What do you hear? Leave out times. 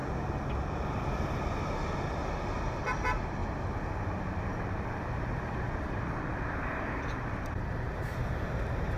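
Steady freeway traffic noise: engines and tyres of cars and trucks on the road.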